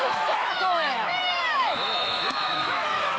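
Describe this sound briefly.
Spectators at a football game yelling and talking over one another, many voices at once with cheers and single shouts.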